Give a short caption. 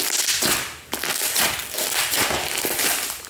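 Glossy slime mixed with small foam beads being squeezed and stretched by hand, with wet squishing and crackling.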